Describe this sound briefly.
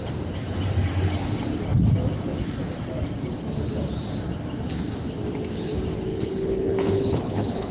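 Steady high-pitched trilling of insects, a continuous outdoor chorus.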